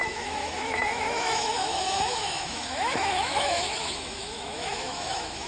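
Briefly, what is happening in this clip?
Several 1/8-scale nitro RC buggy engines racing around the track, their high whine rising and falling as they rev up and back off.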